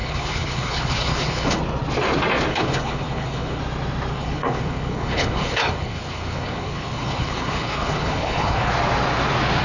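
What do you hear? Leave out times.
Car-carrier truck's hydraulic deck retracting.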